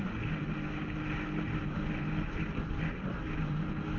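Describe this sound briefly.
Sea-Doo jet ski engine running steadily at speed, a constant drone under the rush of water and wind.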